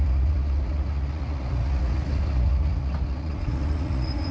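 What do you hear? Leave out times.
Diesel city buses running in traffic.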